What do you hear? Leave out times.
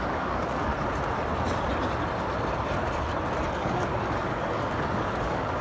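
Standard gauge tinplate model trains running on three-rail metal track: a steady rumble and rattle of wheels on the rails.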